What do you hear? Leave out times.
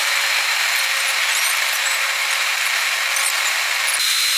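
Jet airliner engine noise.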